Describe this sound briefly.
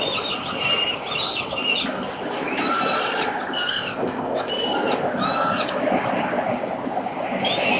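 Peregrine falcons calling over a steady hum of city noise.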